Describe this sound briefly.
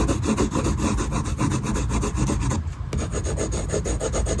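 Colored pencil rubbing back and forth on sketchbook paper, a soft scratchy shading sound.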